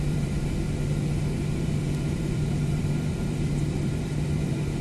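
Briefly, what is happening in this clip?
Jet airliner cabin noise while taxiing: the engines running at low power as a steady rumble with a constant low drone.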